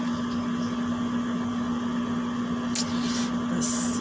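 A steady low electrical hum with a fainter higher tone above it. About three seconds in there is a single click and a short rustle, and another brief rustle near the end, as of a product being handled.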